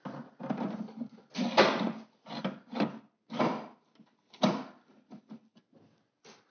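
The belt-sanding attachment of a Triton oscillating spindle and belt sander being slid down over the spindle and seated on the table by hand: a run of scrapes and knocks of hard plastic for about five seconds, with a sharp click near the end, then a few light ticks.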